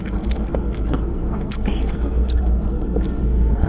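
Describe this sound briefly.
Close-miked chewing of boneless chicken feet.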